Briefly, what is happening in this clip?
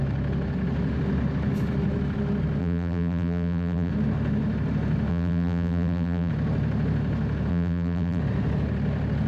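Hunslet narrow-gauge diesel locomotive's engine running steadily as the loco travels along the track, heard from the cab.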